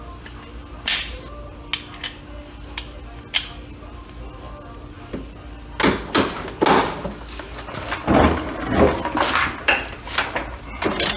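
Hand ratchet on a long extension working the front lower frame member bolts: a few isolated clicks, then several loud metallic clicks and knocks about five and a half to six and a half seconds in, followed by quick runs of ratchet clicking as the bolts are turned loose.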